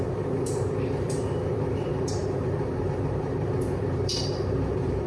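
Steady low mechanical hum with a few fixed low tones, with a handful of short, sharp scrapes or sizzles as fried food is lifted from hot oil with a spatula.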